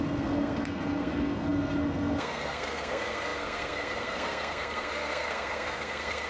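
Steady machine drone that changes abruptly about two seconds in to a different steady motor drone with a thin high whine and a hiss: an electric pedestal fan running while rice is poured in front of it to blow away the chaff.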